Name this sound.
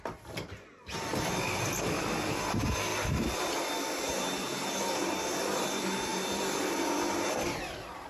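vacuum cleaner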